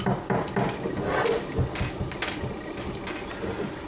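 Quick metallic clicks and clinks from a hinged metal jig-head mold being worked open and hooked jig heads being popped out of it onto a countertop. A rapid run of sharp clicks comes in the first second, then fainter, scattered taps.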